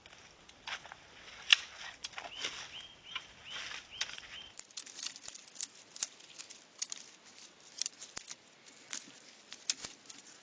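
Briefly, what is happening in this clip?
Dry dead branches and twigs being snapped by hand for firewood.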